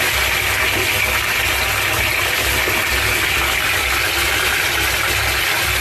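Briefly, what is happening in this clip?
Marinated raw pigeon frying in medium-hot oil.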